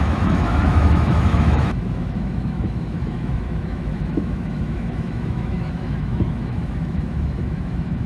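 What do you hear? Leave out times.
Steady low drone on a ferry's enclosed car deck.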